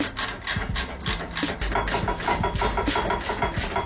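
Ratchet wrench with a 15 mm socket clicking rapidly and evenly, about six clicks a second, as it runs in the brake caliper bracket bolts.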